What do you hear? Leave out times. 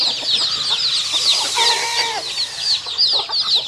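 A flock of chickens with many chicks feeding. The chicks peep densely and without a break, high-pitched, over scattered clucks from the hens.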